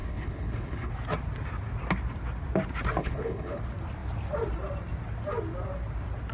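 A Doberman whining in short, high cries, with a sharp knock about two and a half seconds in.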